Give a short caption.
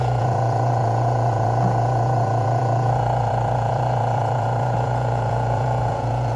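Steady hum of the vacuum pump that holds the suction-cup seam-setter blocks to the quartz countertop.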